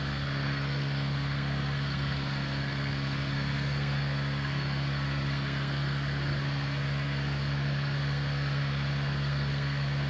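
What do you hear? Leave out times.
1955 Jaguar XK140's 3.4-litre twin-cam straight-six on its cold-start fast idle with the auxiliary starting carburettor working, a steady engine note under a hiss.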